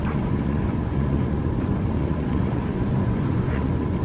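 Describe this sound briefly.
Wind buffeting the microphone on an open beach: a steady low rumble with a faint high steady tone and a few faint ticks.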